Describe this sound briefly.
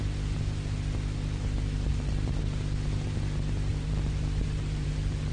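Steady hiss and mains hum with nothing else on the soundtrack: the background noise of an old VHS recording of a TV broadcast.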